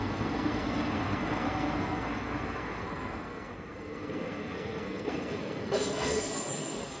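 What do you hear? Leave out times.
Yellow rail maintenance vehicle passing on the track: engine and wheel noise growing louder to a peak.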